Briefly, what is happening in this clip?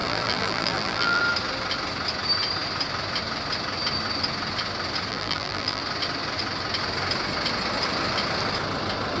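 Steady outdoor background noise at a harbour waterfront: an even hiss with no distinct events, and a few faint brief tones.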